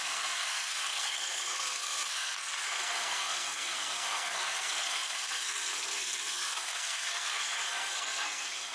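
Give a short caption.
Clockwork motors of wind-up tin tram toys running as the toys travel across a hard floor: a steady whirr with a few sharp clicks.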